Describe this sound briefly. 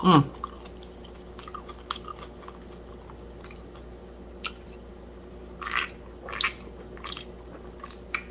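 Close-miked chewing of fried fish, with soft wet mouth clicks throughout.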